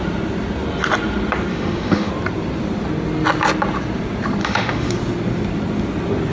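Dominoes clicking and tapping on a wooden tabletop as they are picked up, flipped and set down, a few sharp knocks scattered through, some in quick pairs, over a steady low hum.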